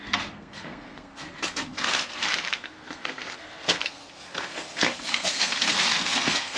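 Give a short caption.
Plastic snack wrappers and cardboard boxes rustling and crinkling as they are handled and piled up, with scattered clicks and knocks.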